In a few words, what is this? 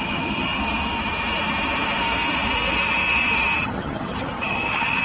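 zoom motor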